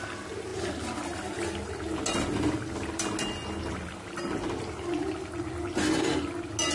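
Gujiyas deep-frying in hot ghee in a kadhai, bubbling and sizzling steadily. A steel slotted spatula scrapes and clinks against the pan a few times as the fried pieces are lifted out, each clink ringing briefly. The loudest clink comes about three-quarters of the way through.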